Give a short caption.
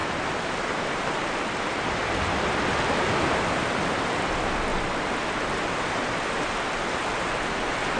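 Sea waves washing on the shore.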